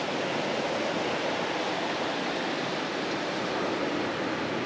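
Sea surf washing on the beach: a steady, even rush of noise.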